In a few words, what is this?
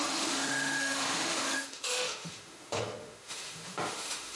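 vacuum cleaner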